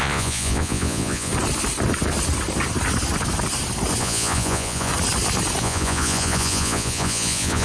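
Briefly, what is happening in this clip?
Wind buffeting the microphone over the rush of water along the hull of a racing yacht sailing through waves. The noise is steady.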